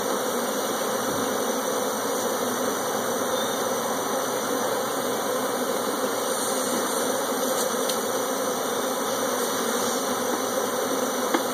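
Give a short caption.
A swarm of honey bees buzzing steadily around a hive they have just been put into, many still in the air and on the boxes looking for the entrance.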